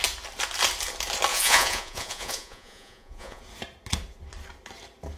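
Foil Pokémon booster pack wrapper being crinkled and opened: a dense crackling rustle for about two and a half seconds, then a few soft clicks and taps as the cards are handled.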